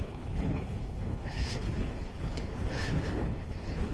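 Dual-sport motorcycle engine running at a steady pace, with wind buffeting the microphone.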